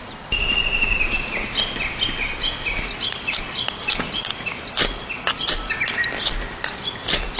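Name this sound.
ferro rod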